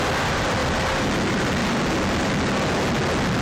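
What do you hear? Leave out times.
Motorcycle riding at speed, heard from a camera on the moving bike: heavy wind rushing over the microphone over a steady engine note.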